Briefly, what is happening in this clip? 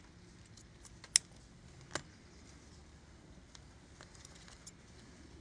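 Scissors snipping away excess woven vinyl-mesh floor fabric at a corner, and the fabric being handled.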